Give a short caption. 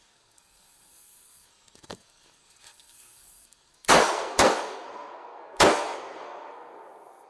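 Snub-nosed .38 Special revolver (Smith & Wesson 360) firing.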